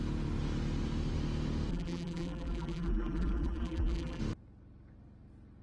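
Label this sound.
ATV engine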